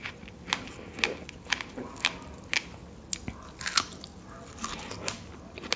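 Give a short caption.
Close-miked eating: chewing with many sharp, wet mouth clicks, from fresh strawberry and black forest cake.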